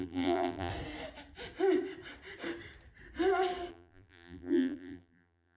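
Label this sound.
woman's voice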